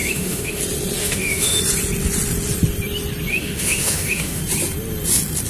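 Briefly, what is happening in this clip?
A bird chirping in short rising notes, several quick runs of them, over low rustling and a few sharp clicks.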